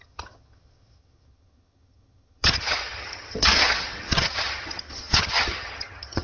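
Ruger PC Carbine, a 9mm pistol-calibre carbine fired unsuppressed: a string of single shots about a second apart, beginning nearly two and a half seconds in, each with a short echo.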